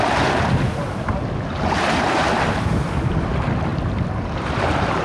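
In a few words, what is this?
waves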